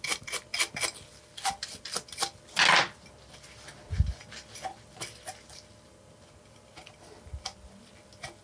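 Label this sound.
brush scrubbing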